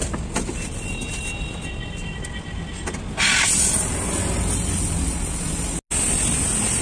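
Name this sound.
cutting torch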